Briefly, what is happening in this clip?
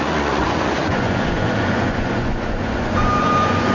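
New Holland 328 skid steer loader's diesel engine running as it works a compost pile with a mixing bucket.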